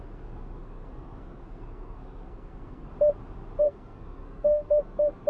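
The 2015 Chrysler 200C's parking-sensor chime sounds inside the cabin as the car backs into the space under automatic park assist. Single short beeps come about three seconds in, then quicken to several a second near the end, the closing-distance warning for the obstacle behind. A low, steady cabin hum runs underneath.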